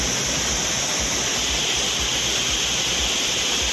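Steady rushing of a waterfall in flood, heavy water pouring at Courtallam Main Falls.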